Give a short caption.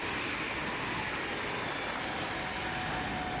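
ODEG Class 445 (Stadler KISS) double-deck electric multiple unit passing through without stopping.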